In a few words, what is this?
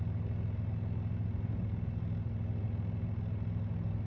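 golf cart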